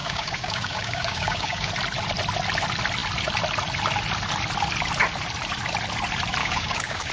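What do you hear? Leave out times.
Water pouring down a miniature concrete dam through the paddles of a small water-wheel turbine and splashing into the pool below, a steady rushing splash.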